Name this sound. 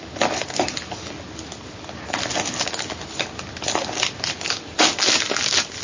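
foil wrapper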